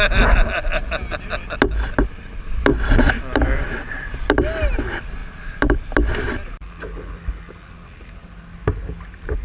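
Water splashing and a fish thrashing as it is netted beside a kayak, with several sharp knocks. About seven seconds in it cuts to a quieter stretch with a few faint clicks.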